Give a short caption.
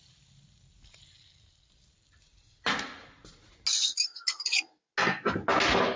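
Hand tools and metal parts clinking on a workbench.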